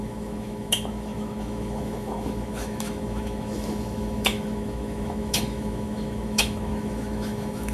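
Frozen freeze pop in a clear plastic sleeve being squeezed and worked up with the fingers: about five small, sharp clicks and squishes spread out over a steady low hum.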